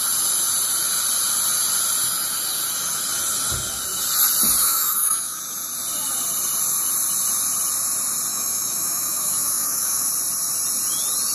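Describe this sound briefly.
High-speed dental handpiece running steadily as it cuts down a molar for a crown, with the suction hissing alongside.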